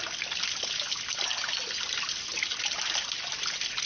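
Spring water running from a wooden spout at a forest well, trickling and splashing steadily into the pool below.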